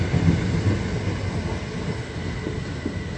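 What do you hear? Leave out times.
Two coupled Southern Class 377 Electrostar electric multiple units running past along the platform, a steady rumble of wheels on rail with a high-pitched whine.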